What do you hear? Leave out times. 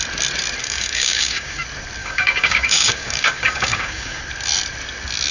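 Fishing reel ratcheting and clicking as a mahi is reeled in.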